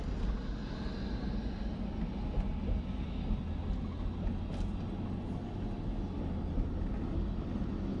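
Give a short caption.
Vehicle engine and road noise heard from inside the cab while driving slowly, a steady low rumble.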